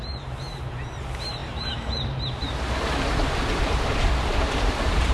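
Wind buffeting the microphone as a low, steady rumble, while a small bird chirps a quick run of short high notes. About halfway through the chirps stop and the wind noise swells and grows louder.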